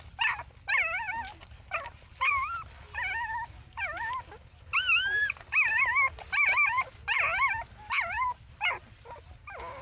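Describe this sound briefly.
Young puppies whining and squealing as they nurse: a busy run of short, high cries that rise and fall in pitch.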